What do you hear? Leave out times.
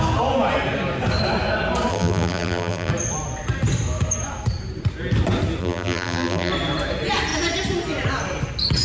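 Indoor volleyball play in a large, echoing gymnasium: the ball being struck and hitting the floor now and then, with several sharp hits, amid players calling out and chatting.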